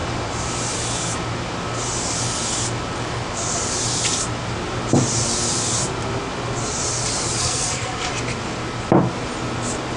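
Bristle brush swishing wood stain along a red oak chair rail, a soft stroke about once a second. Two sharp knocks about four seconds apart cut in, the second louder.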